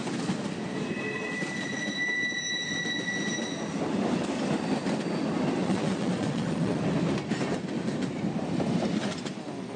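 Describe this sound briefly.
A long freight train's cars rolling past on steel wheels, a steady rumble and clatter over the rail joints.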